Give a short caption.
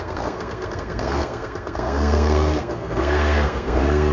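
Small 100cc two-stroke motorcycle engine running and being revved.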